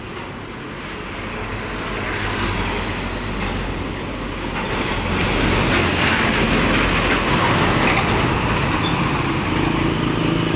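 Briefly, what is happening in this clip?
Heavy trucks passing close by, their diesel engines running loud and low.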